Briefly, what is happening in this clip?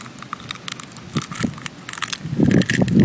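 A raw egg being handled and cracked open against asphalt pavement: scattered small clicks and crackles of shell.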